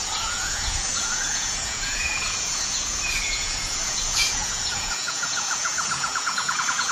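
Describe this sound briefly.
Forest ambience: birds calling, with rising whistled notes, repeated trills and chirps, over a steady high-pitched insect drone.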